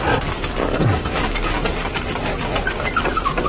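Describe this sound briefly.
A cloth wiping a glass lightboard, faint.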